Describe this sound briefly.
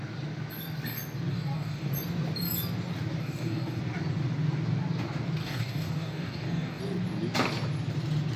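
A long metal ladle scraping and knocking against a large aluminium cooking pot as chicken is stirred.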